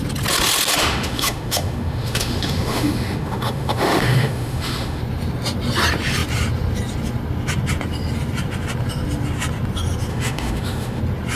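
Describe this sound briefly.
Wooden dowel rubbing and scraping in short, scattered strokes as it is worked by hand through the drilled holes in the pencil box's wooden ends.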